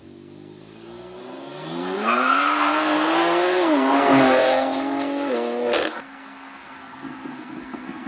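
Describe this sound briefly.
Tuned BMW X3 M's twin-turbo S58 straight-six accelerating hard in several runs, its pitch climbing and dropping back at each gear change.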